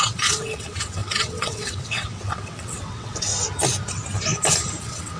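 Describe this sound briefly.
Ginger cat chewing and crunching food, with irregular sharp crunches and clicks of its bites.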